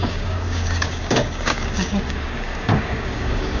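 Four sharp knocks inside a car cabin, spread over a few seconds with the last the loudest, over a low steady rumble.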